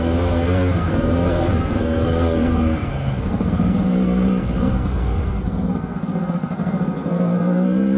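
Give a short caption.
Dirt bike engine, heard from on the bike, revving up through the gears and dropping back as the rider shifts and works the throttle.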